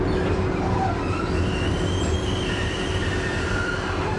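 Konstal 102N articulated tram heard from inside the rear car while running: steady rumble of wheels and running gear with a steady hum. From about one and a half seconds in, a high wheel squeal rises and then fades as the tram takes a curve.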